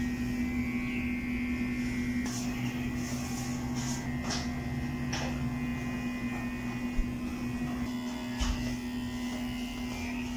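Corded electric pet hair clippers buzzing steadily as they shave a small dog's coat, heard muffled through a window pane, with a few faint taps.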